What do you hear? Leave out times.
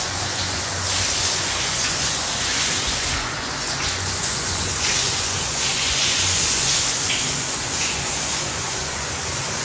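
Water from a garden hose spraying and splashing onto a tiled floor, a steady hiss.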